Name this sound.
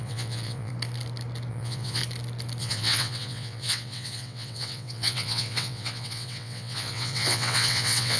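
crinkling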